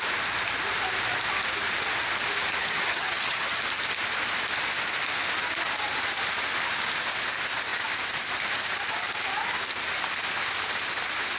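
Heavy rain falling steadily, pattering on standing muddy water and leaves.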